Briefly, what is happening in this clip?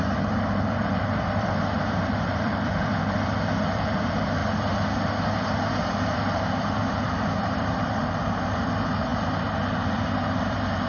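John Deere S790 combine harvester running steadily as it harvests wheat: an even, unbroken engine and threshing drone with a constant low hum.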